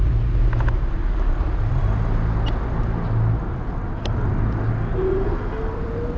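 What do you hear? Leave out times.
Ride noise from a camera mounted on the handlebars of an Apollo Explore electric scooter: a steady low rumble of wind and road, broken by scattered clicks and rattles.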